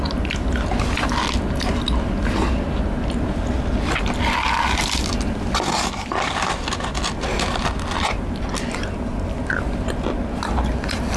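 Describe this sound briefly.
Close-miked chewing and crunching of Cadbury Dairy Milk chocolate, with many small sharp clicks of biting and mouth sounds over a steady low hum.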